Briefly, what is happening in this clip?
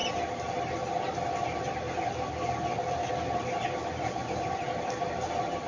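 Inside an enclosed broiler house, a steady mechanical drone with a few constant tones runs throughout. Scattered short peeps from the broiler flock sit over it.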